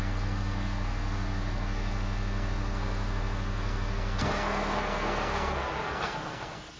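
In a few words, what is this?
loader engine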